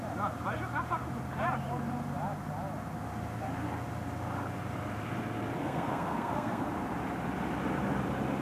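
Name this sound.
car engine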